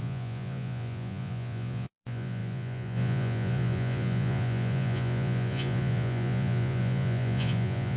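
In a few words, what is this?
electric motor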